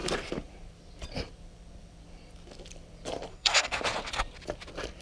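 Shoes crunching and scraping on loose gravel in a few uneven steps, the loudest crunches about three to four seconds in.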